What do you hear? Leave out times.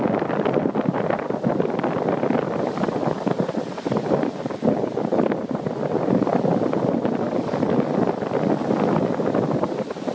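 Ocean surf breaking and foaming up the beach in a steady rush, with wind buffeting the microphone.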